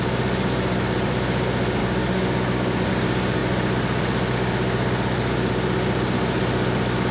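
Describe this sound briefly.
Cessna 140's single piston engine and propeller running at a constant, steady drone, heard from inside the cockpit.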